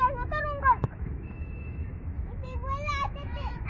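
Young children's high-pitched voices calling out in two short bursts, over a steady low rumble; a single sharp knock comes about a second in.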